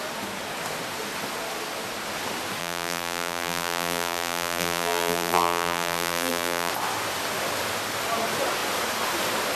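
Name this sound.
swimmers splashing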